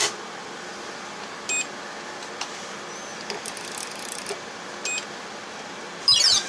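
A sharp click, then two short high beeps about three seconds apart from a Tajima embroidery machine control panel as its keys are pressed, and a brief, louder clatter near the end.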